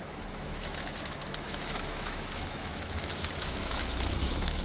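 Outdoor street noise: a low rumble that swells and grows louder over the second half, with a few faint clicks on top.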